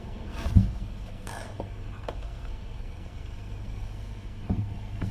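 Handling noise from a USB cable plug being fitted into the port of a plastic radio-control transmitter. There is a sharp knock about half a second in, a short rustle, then a few lighter clicks and taps, over a steady low hum.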